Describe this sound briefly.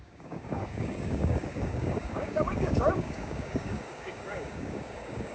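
River water splashing and sloshing in irregular bursts around hands holding a salmon in the shallows, with wind buffeting the microphone.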